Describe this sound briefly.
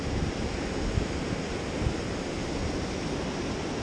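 Ocean surf washing steadily onto the sand and rocks.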